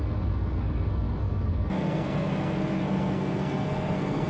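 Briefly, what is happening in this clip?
Mercedes-Benz Unimog 1300 L's six-cylinder diesel engine running steadily while driving, heard from inside the cab as a loud low drone.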